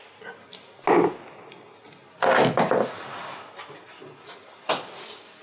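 Four short, sharp knocks and clatters of painting tools being handled and set down, the second, about two and a half seconds in, the loudest with a short rattle after it.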